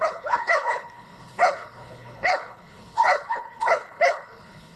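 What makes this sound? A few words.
dog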